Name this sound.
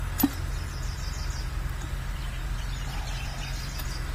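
bird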